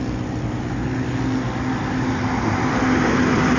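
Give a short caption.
A vehicle engine running at a steady idle.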